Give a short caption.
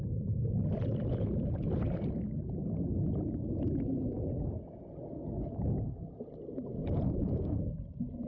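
Underwater sound through a submerged camera microphone: a loud, muffled rushing and rumbling of water churned by swimmers and by the carbon dioxide bubbles streaming up from dry ice.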